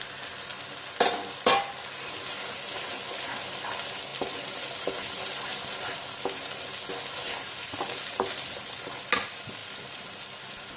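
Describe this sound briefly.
Masala paste and green peas sizzling in oil in a pan while being stirred, with a spoon scraping and knocking against the pan.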